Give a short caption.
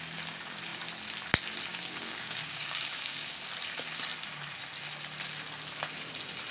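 Sliced meat and liver sizzling in a steel wok as a wooden spatula stirs the freshly added oyster sauce through, with scattered sharp clicks.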